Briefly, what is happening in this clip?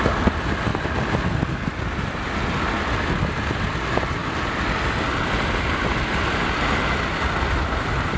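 Steady road and engine noise of a car driving, heard from inside the cabin: a continuous low rumble with a faint whine above it.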